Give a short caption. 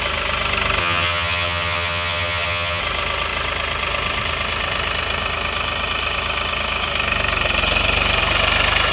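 Powertrac Euro 45 tractor's three-cylinder diesel engine running steadily under load while pulling a puddler and leveler, with cage wheels churning through water and mud.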